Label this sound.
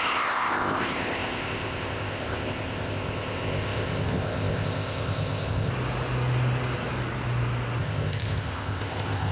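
traffic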